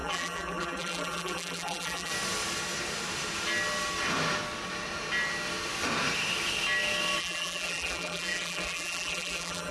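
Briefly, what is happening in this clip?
Steam hissing steadily from the open cylinder cocks of the 1870s 2-6-0 wood-burning steam locomotive Glenbrook as it moves slowly.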